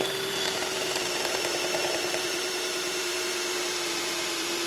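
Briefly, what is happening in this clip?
A few light knocks.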